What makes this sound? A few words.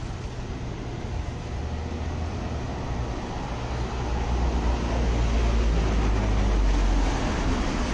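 wind and engine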